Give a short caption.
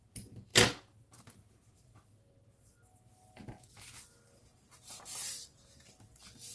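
Paper and stationery being handled.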